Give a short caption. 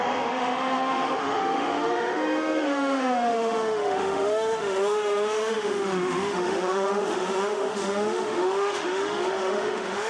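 Several midget race car engines revving, their pitch rising and falling over and over as the cars accelerate and lift off around the track, with more than one engine heard at once.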